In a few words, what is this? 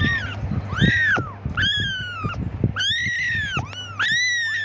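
kitten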